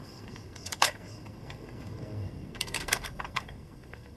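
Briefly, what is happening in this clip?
Light clicks and taps of hands handling and fitting the timing-belt covers onto a Ducati Multistrada 1000 DS engine.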